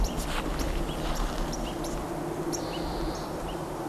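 Outdoor forest ambience: scattered short bird chirps, with one briefly held higher note about three seconds in, over a low steady rumble.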